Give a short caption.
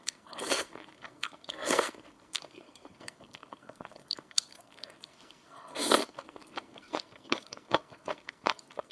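Close-miked eating of noodles in soup: about seven long, loud slurps as mouthfuls of noodles are sucked in, with wet chewing and mouth clicks between them.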